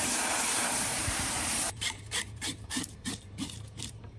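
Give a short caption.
Rubbing and scraping as a whole striped bass is cleaned in a plastic washtub, with scattered clicks and knocks against the tub.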